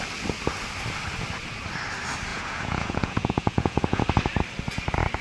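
City street ambience: steady traffic and crowd noise. About halfway through, a fast regular run of clicks, roughly ten a second, lasts a little under two seconds.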